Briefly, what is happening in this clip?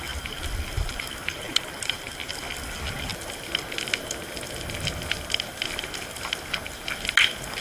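Underwater ambience picked up by a camera in its housing: scattered faint clicks and crackles over a low, uneven rumble of moving water.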